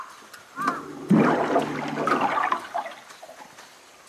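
Water splashing and trickling around a small boat, busiest from about one to three seconds in. A few short rising-and-falling chirps sound near the start.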